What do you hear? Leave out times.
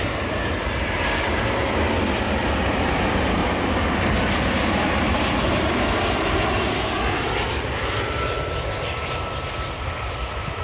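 Airbus A320-family twin-jet airliner on final approach with gear down, its engines' jet noise and whine swelling as it passes close by. The whine drops in pitch as it goes past, and the noise eases off as it flares to land.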